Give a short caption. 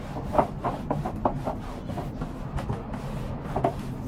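Clothing and a hanger being handled: fabric rubbing and rustling with many short, irregular clicks and knocks, over a faint steady low hum.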